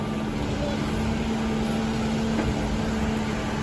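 Backhoe loader's diesel engine running steadily under hydraulic load as its boom lifts, a constant low rumble with a steady hum.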